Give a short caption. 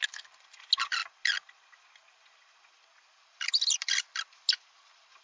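Fast-forwarded audio of aluminium foil being cut with scissors and handled: a quick run of short, squeaky, high-pitched snips and crinkles with no low end.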